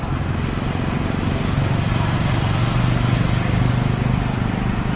Cra., Medellín, Belén, Medellín, Antioquia, Colombia - Iglesia de Los Alpes
Toma de sonido / Paisaje sonoro de la parte lateral de la iglesia de Los Alpes a media noche, grabada con la grabadora Zoom H6 y el micrófono XY a 120° de apertura. Se puede apreciar al inicio de la grabación el intento de una persona de encender su motocicleta, el paso del metroplus y el pasar de las motocicletas por el lugar.
Grabado por: Andrés Mauricio Escobar
Sonido tónico: Naturaleza, grillos
Señal sonora: Motocicleta encendiendo y pasando.